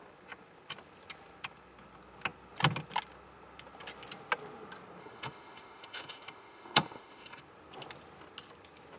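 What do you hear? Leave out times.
Scattered sharp metallic clicks and small rattles of hand tools working on a steering column's lock plate and lock ring.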